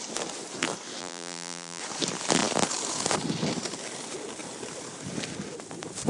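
Skiing or snowboarding edges sliding and scraping over packed snow on a descent, an even hiss with scattered short scrapes and clicks. Near the end a loud rush of wind noise on the microphone sets in.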